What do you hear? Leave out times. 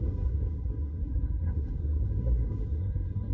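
A vehicle driving through city traffic, with a steady low road and engine rumble.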